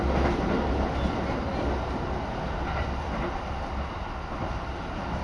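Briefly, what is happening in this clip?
Inside the car of a JR Joetsu Line train running along the line: a steady rumble of wheels on rail.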